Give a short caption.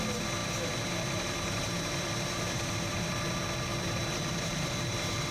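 Mini cold oil press (screw expeller) running steadily: a continuous machine hum with a constant high whine.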